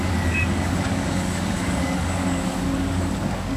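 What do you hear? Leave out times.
Caterpillar 365C hydraulic excavator's diesel engine running steadily as it digs, a deep even engine hum with heavy machine noise over it.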